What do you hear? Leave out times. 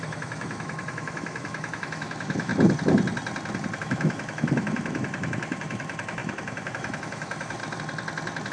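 Engine-driven 8-inch rotary lobe wellpoint pump in a sound-attenuated enclosure, running steadily while it pumps on a wellpoint dewatering system.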